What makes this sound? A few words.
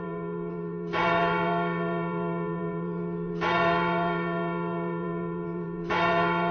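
bell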